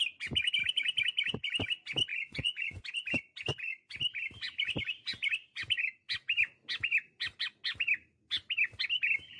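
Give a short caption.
Sooty-headed bulbul chirping noisily in quick runs of short calls.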